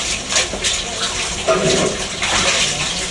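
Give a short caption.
Swordfish fat and meat scraps frying in hot oil in a pan.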